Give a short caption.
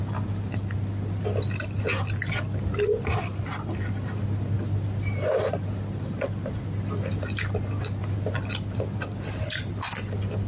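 Close-up chewing and biting mouth sounds of a person eating by hand.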